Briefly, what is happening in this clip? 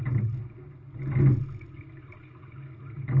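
Quad sculling shell being rowed at a steady, easy rate.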